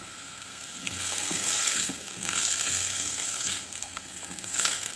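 Diced carrot and green capsicum sizzling in hot oil in a non-stick frying pan as they are stirred with a spatula; the sizzle grows louder about a second in and swells again near the end.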